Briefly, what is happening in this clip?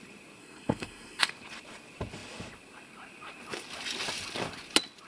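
Hiking boots stepping over rock and through dry grass and brush: scattered knocks and a few sharp clicks.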